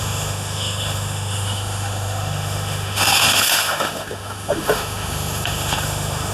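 A green iguana bolts off dry palm fronds and drops into pond water. About three seconds in there is a sudden, short rush of rustling and splashing, followed by a few faint knocks.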